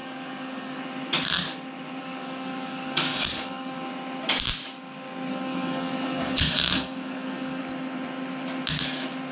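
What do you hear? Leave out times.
MIG welder laying short tack and stitch welds along a sheet-metal patch-panel seam.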